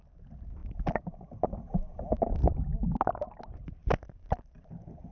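Muffled water sounds heard through a camera held underwater beside a boat's hull: a low rumbling slosh with scattered clicks and knocks.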